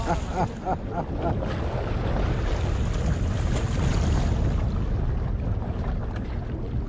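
Wind buffeting the microphone, a steady low rumble, over the sea washing against the breakwater rocks. A voice is heard briefly at the start.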